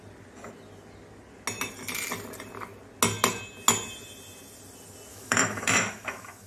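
Garlic cloves, a piece of ginger, cumin seeds and peppercorns tipped from a glass bowl into an empty stainless-steel mixer-grinder jar: seeds rattling on the steel and sharp clinks of glass on the jar. The sound comes in three bursts, the loudest clinks in the middle one.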